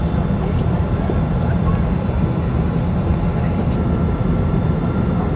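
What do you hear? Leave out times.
Steady low rumble inside a jet airliner's cabin as it taxis with its engines running, with a thin steady whine over it.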